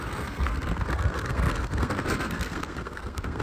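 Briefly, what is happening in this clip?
Typhoon-force wind gusting with heavy wind-driven rain, the gusts buffeting the microphone in a deep rumble.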